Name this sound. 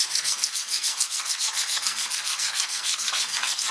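razor blade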